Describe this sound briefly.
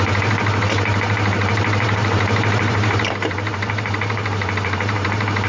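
Myford lathe running steadily.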